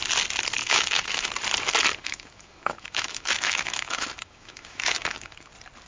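Plastic packet crinkling and being torn open by hand, in a few rustling bursts that fade out in the last couple of seconds.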